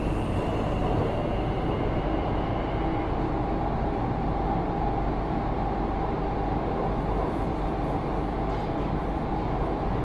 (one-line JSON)
{"title": "Metro Służew, Warsaw, Poland - (97) Metro ride from Służew to Wilanowska station", "date": "2017-02-15 14:00:00", "description": "Binaural recording of short metro ride in Warsaw.\nRecorded with Soundman OKM + Sony D100\nSound posted by Katarzyna Trzeciak", "latitude": "52.17", "longitude": "21.03", "altitude": "103", "timezone": "Europe/Warsaw"}